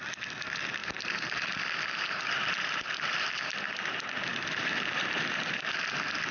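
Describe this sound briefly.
Skis sliding fast through fresh powder snow, a steady rushing hiss mixed with wind on the helmet camera's microphone.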